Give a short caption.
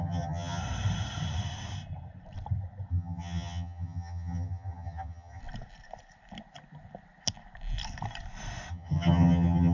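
Scuba diver breathing through a regulator underwater.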